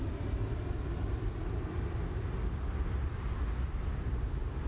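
Four-engined jet airliner flying away, its jet engines giving a loud, steady, deep rumble.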